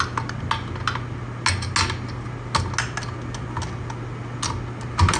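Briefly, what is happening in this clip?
Irregular clicks and taps of a screwdriver turning the screws that fasten a blade iron to a Hampton Bay Middleton ceiling fan motor, with the metal bracket knocking against the motor housing. A steady low hum sits underneath.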